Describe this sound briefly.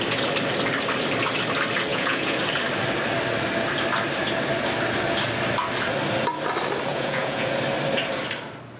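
Dumplings deep-frying in hot oil in a wok, a steady sizzle with small crackles.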